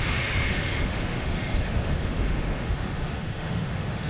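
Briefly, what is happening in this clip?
Boeing 737-800's CFM56-7B jet engines spooling up to takeoff thrust.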